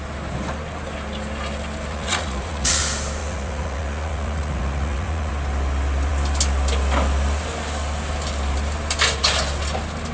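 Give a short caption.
Diesel engine of a Volvo EW160B wheeled excavator running steadily under load as it digs and loads rock, with a few sharp knocks and clatters from the bucket and stones.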